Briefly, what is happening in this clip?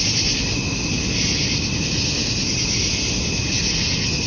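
A chorus of crickets and other insects chirping steadily, with a low rumble of background noise beneath.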